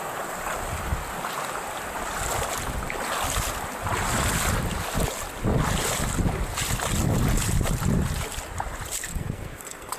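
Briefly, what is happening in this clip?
Shallow river water flowing over rocks, a steady rush.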